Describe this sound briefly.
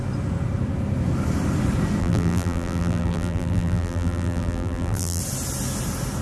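Truck diesel engine running at low speed, heard from inside the cab.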